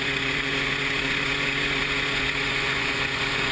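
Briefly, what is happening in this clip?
Paramotor engine and propeller running at a steady throttle: one unchanging drone with a strong hiss over it.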